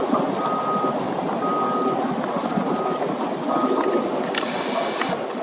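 Steady low rumble of outdoor background noise with a vehicle's reversing beeper sounding four half-second beeps about once a second. A brief scratchy sound comes about four and a half seconds in.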